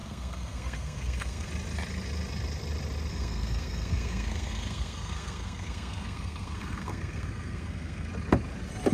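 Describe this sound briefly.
BMW 320d Touring's 2.0-litre four-cylinder diesel idling steadily, a low even rumble.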